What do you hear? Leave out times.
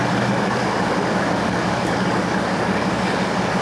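A vehicle engine idling steadily: an even low hum with no revving.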